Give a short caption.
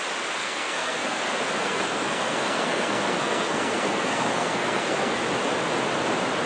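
Small surf breaking and washing up on a sandy beach: a steady rushing wash that swells and ebbs.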